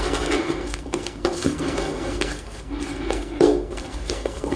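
Shaving brush swishing lather over the face, a soft, irregular bristly rustle. A single sharp knock comes about three and a half seconds in.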